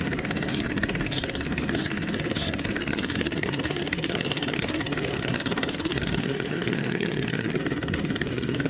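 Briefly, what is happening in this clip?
Kubota RT120 power tiller's single-cylinder diesel engine running steadily under load as it pulls a heavily loaded trailer through a wet paddy field.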